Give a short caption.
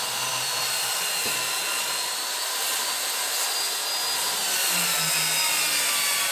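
Corded circular saw ripping a long strip off a sheet of 3/4-inch plywood. The motor runs steadily under load.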